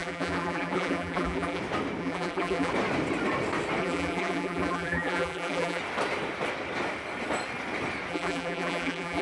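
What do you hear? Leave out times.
A passenger coach running along the track, heard from its open doorway: a steady rumble of wheels on rail with an irregular clickety-clack as the wheels cross rail joints and points.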